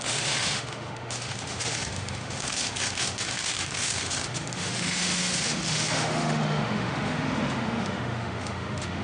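Plastic sleeves and corrugated cardboard wrapping of rose bunches crinkling and rustling as they are handled and opened. The crackling is busiest in the first six seconds, then softer handling follows.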